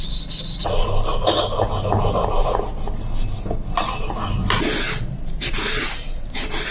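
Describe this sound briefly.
Gloved hands rubbing and wiping the metal parts of a Carcano rifle: stretches of hissy scrubbing with a cloth, paper towel and small pad, broken by many small clicks and knocks as parts are handled.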